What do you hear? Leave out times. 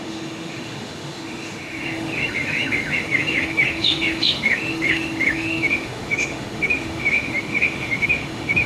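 Songbirds singing in the bushes.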